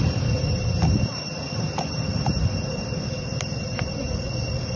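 Steady high-pitched insect chorus of several unbroken tones. A low rumble stops about one and a half seconds in, and a few sharp clicks are scattered through.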